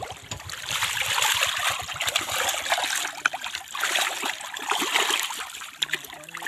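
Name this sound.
fish splashing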